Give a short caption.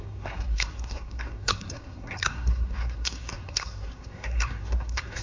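Close-miked chewing of a juicy peeled orange.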